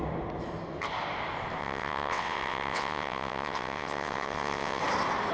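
Ice hockey play in an indoor rink: a steady noise of skates on the ice and arena hubbub, with several sharp clacks of sticks hitting the puck.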